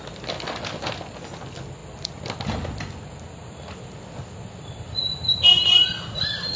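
Soft wet squishing of palmyra palm fruit pulp being squeezed by hand into a steel bowl. From about four and a half seconds in, a run of loud, high-pitched chirps takes over.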